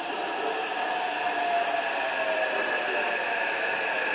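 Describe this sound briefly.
Taipei Metro C381 electric train pulling into an underground station as it brakes.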